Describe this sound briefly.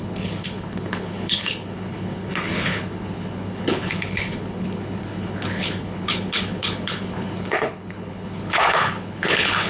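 Hand-held metal garlic press crushing a garlic clove: irregular clicks, crunches and metal scrapes.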